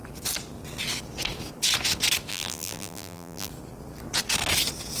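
Folded paper user manual being opened and handled: a string of short, sharp paper rustles and crackles, most of them around two seconds in and again near the end.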